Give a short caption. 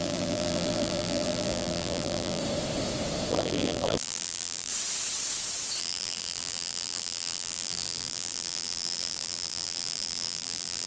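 CNC vertical machining centre side-milling with a 12 mm end mill in one full-depth pass, 27 mm deep and 5 mm wide.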